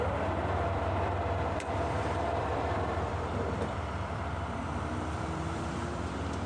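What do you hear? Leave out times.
Snow-covered container wagons clattering past over the rail joints, with a steady high-pitched ring over them.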